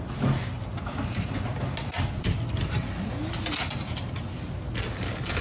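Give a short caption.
Plastic model-kit sprues and parts being handled: light clicks and clatters as the parts knock together and are set down on a cutting mat.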